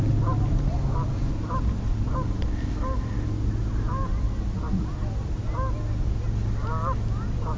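Geese honking in a run of short calls, several overlapping about six and a half seconds in, over a steady low rumble.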